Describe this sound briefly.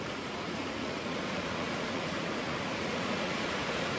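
Swollen, flooding creek rushing past in a steady wash of water noise, mixed with falling rain.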